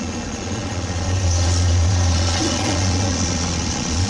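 Breadcrumb-coated egg cutlet frying in hot oil: a faint sizzle that swells about a second in and then eases off, over a low steady hum.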